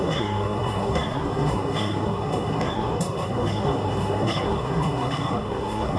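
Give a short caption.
GE diesel-electric locomotive's engine running steadily as the locomotive moves slowly up to a caboose to couple.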